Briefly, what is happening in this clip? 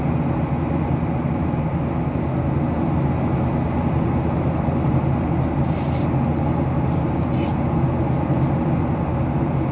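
Steady, loud drone of a jet airliner's turbofan engines heard from inside the cabin, beside the wing engine, as the aircraft climbs after takeoff.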